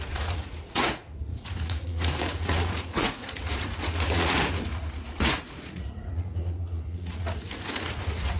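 Cotton saree being handled and unfolded onto a cloth sheet: rustling and swishing of fabric with a few sharp clicks, over a steady low hum.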